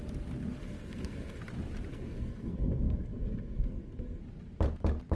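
Heavy rain with a low thunder rumble, which thins out about halfway through; then a fist knocks three times in quick succession on an apartment door.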